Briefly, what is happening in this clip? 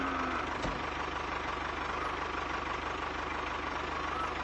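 Tractor engine running steadily with a low, even drone.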